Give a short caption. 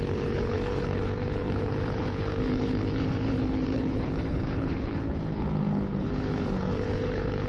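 Single-cylinder four-stroke clone engine of a dirt-track racing kart running hard, heard from the driver's seat.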